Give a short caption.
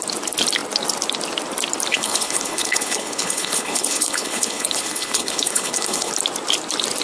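Steady rain: a dense, uneven patter of small, high-pitched drop ticks over a soft hiss of falling water.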